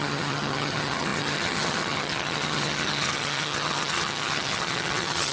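Steady background noise: an even hiss with a faint low hum under it.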